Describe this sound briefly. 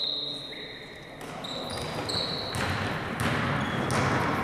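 Basketball dribbling and bouncing on a gym floor under a murmur of spectators' voices.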